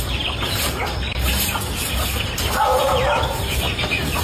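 Bird chirps repeating over a steady low hum, with a louder short call about three seconds in.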